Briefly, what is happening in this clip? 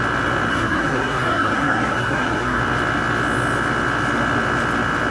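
LG 6,000 BTU air conditioner running with its compressor on: a steady, unchanging hum and whir with a thin high tone above it.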